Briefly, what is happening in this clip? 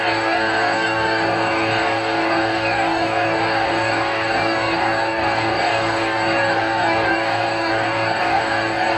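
Brushless electric motor of an X-UAV Talon model plane, a 3648 KV1200 outrunner turning a 9x6 pusher propeller, running at steady cruise throttle. It makes a continuous whine of several steady tones over a rush of air.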